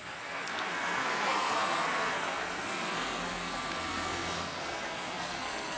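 Road traffic noise, swelling as a vehicle passes about one and a half seconds in, then the low hum of a fire engine's diesel engine as it pulls out of the station bay.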